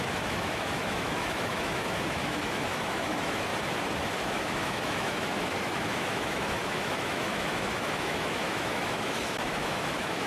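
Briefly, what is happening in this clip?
A steady, loud rushing hiss that does not change throughout, like heavy rain or running water.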